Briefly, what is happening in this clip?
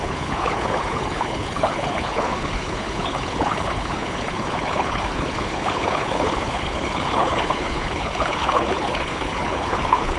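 Shallow river water flowing and gurgling steadily close to the microphone, with small irregular gurgles and light splashes throughout.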